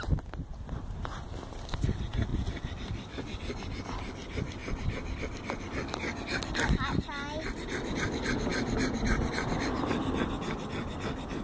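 A dog panting close to the microphone, loud, in quick even breaths about four a second.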